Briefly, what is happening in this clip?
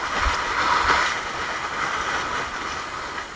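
Water rushing and hissing along a windsurf longboard's hull as it sails at speed, with wind buffeting the microphone.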